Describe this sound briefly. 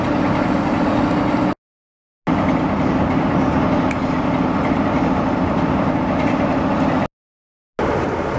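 Class 47 diesel locomotive's engine running with a steady drone as it hauls coaches into the platform.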